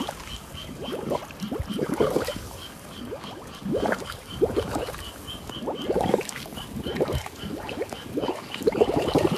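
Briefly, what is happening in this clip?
Shallow water gurgling and rippling as it runs across a flooded field, with uneven bubbling pulses that are the loudest sound.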